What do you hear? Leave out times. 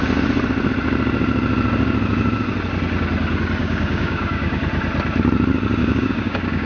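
Triumph Scrambler 1200 XC's 1200 cc parallel-twin engine running at low revs while the bike rolls slowly.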